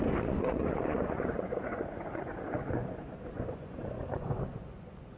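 A thunderclap over steady rain: a sudden crack at the start, then crackling rumble that fades away over about five seconds, leaving the hiss of rain on a hard surface.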